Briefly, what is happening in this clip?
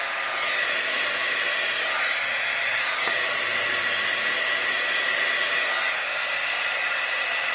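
Craft heat tool blowing hot air steadily to dry alcohol ink on a metal embellishment, an even rush of air with a thin steady whine.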